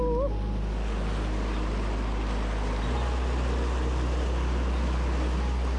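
Rushing whitewater of river rapids around a raft, with wind buffeting an action camera's microphone as a steady low rumble. A brief pitched sound, rising slightly, comes right at the start.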